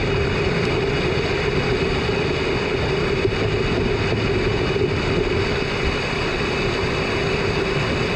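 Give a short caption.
Cold mountain stream water rushing steadily and loudly.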